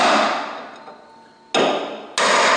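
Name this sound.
hammer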